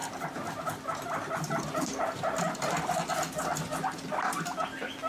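Guinea pigs scurrying about a wooden cage: many small, irregular pattering and scrabbling sounds from their feet on wood and bedding, with one sharp knock about four and a half seconds in.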